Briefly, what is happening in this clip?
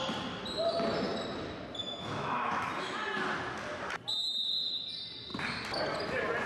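Live game sound in a gymnasium: a basketball bouncing on the hardwood, sneakers squeaking in short high chirps, and players' and spectators' voices echoing around the hall.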